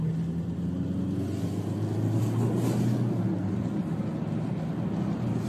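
Car engines running at speed, heard from inside a car's cabin: a steady engine drone holding a nearly level pitch over road and wind noise.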